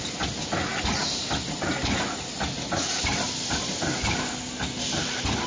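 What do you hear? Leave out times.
A refrigerator evaporator fin stacking machine running: a dense clatter of rapid metallic knocks and a constant hiss.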